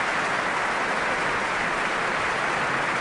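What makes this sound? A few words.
audience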